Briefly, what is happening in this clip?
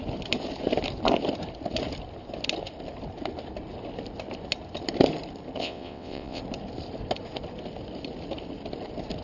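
Mountain bike riding over loose rock and dirt: a steady low rumble from the tyres and the moving bike, broken by frequent clicks and rattles and sharp knocks as it hits rocks.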